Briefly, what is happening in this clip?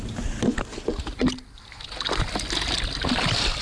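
Knocks and rattles as a plastic bucket lid is handled.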